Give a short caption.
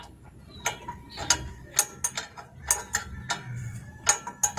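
Irregular sharp metallic clicks and taps from hands working loose the brass hose nozzle fitting on a truck's air horn relay valve.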